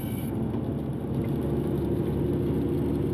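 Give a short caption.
A tractor engine running steadily alongside a vertical band saw, with the saw blade cutting through log wood in two spells.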